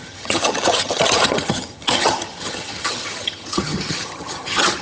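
Handling noise: a small cardboard box being fitted back into a padded soft case, with rustling, scraping and several sharp knocks, the loudest about two seconds in.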